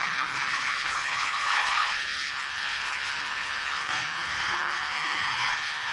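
Electric shaver buzzing steadily as it shaves off a moustache, with a louder, rougher stretch about a second in as it cuts through the hair.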